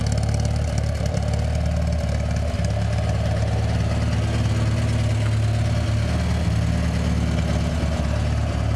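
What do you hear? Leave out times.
1965 MG Midget's overhauled BMC A-series four-cylinder engine idling steadily.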